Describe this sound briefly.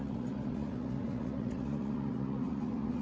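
A steady, even mechanical hum, like a motor or appliance running, with a couple of low held tones.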